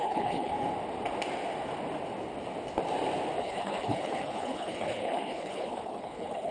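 Ice hockey skate blades striding and carving on the ice, a steady rushing scrape heard through a helmet-mounted camera as the wearer skates, with one sharp click about three seconds in.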